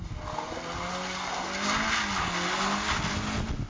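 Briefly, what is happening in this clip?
Honda Civic Si rally car driven hard: the engine revs rise and fall several times as it works through the gears, over constant heavy tyre and road rumble with some tyre scrabble.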